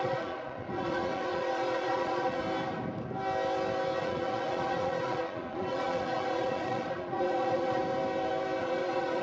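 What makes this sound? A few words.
train horn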